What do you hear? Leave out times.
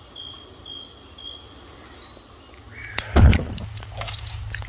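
Pre-dawn chorus of calling tree frogs and insects.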